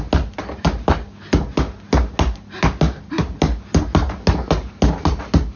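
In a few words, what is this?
punch bag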